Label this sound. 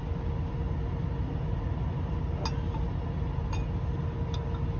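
wrench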